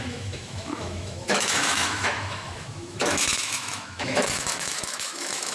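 MIG welding arc crackling in three bursts, starting about a second in, with short breaks between welds.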